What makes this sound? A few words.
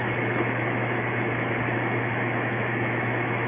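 background noise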